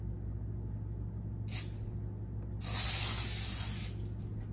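PAM aerosol cooking spray hissing from the can into a glass baking dish to grease it: a short burst a little under two seconds in, then a louder spray lasting over a second.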